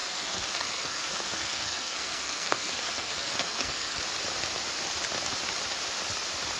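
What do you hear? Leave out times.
Steady rain falling, with scattered louder drop ticks.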